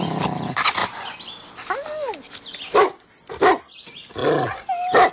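Dogs vocalizing: a low growl at the start and an arching whine about one and a half seconds in, then four short barks in quick succession.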